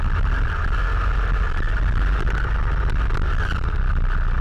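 Radio-controlled car driving at speed: a steady high motor and drivetrain whine over a heavy low rumble of tyres on the track, muffled through the camera's waterproof case.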